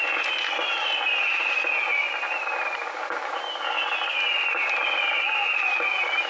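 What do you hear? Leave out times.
Distant fireworks.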